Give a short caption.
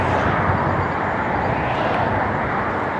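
Steady rush of road traffic from a busy dual carriageway close by, with a low steady hum underneath.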